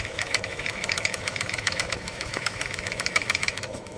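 Rapid, irregular metallic clicking and rattling from a milling vise's moving jaw being worked along its ways after its locking part was refitted. The clicking stops shortly before the end.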